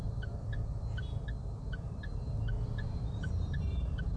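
Car turn-signal clicking inside the cabin of a Mahindra SUV, an even tick-tock of about three clicks a second, with the indicator on for a right turn. The low rumble of the engine and road at crawling speed runs underneath.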